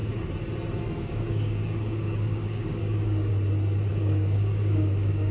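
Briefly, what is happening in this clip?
John Deere 6150R tractor and Kongskilde 1260 trailed forage harvester working at full load chopping grass, a steady low drone heard from inside the tractor cab.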